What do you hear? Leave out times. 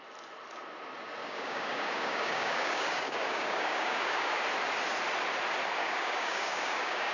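E7/W7 series Hokuriku Shinkansen trainset passing through the station at speed on rain-wet track without stopping.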